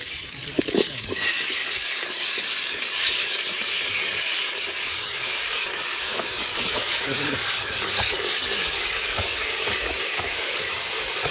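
Chopped cooked meat and offal spooned into a hot pot over a wood fire, with a few clatters of the spoon, then a steady sizzling hiss from the pot from about one and a half seconds in.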